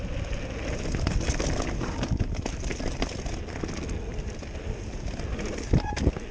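Mountain bike riding fast down a dirt singletrack: tyres rumbling over the loose dirt and wind rushing over the microphone, with frequent rattles from the bike and two harder knocks about six seconds in.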